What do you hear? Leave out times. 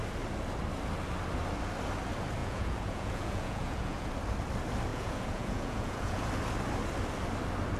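Low, steady drone of a passing container ship's engine over waves washing and wind on the microphone.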